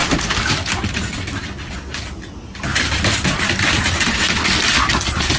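Two dogs play-fighting and chasing on a wooden deck: paws and claws scrabbling on the boards, with low play growling. It comes in two bouts, with a short lull about two and a half seconds in.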